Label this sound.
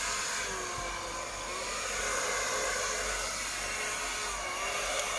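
hair dryer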